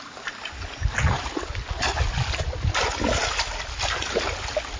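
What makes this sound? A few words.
hoe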